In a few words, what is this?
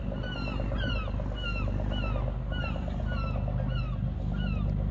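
gull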